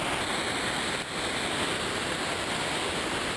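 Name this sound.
water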